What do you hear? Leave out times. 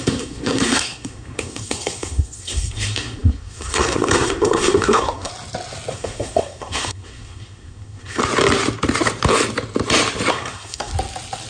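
Plastic bottles of foam beads being handled, opened and poured, in irregular bursts of rustling and rattling with short quiet gaps between.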